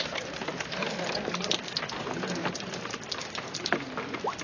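Steady rain falling, with many individual drops striking hard surfaces close by as sharp ticks.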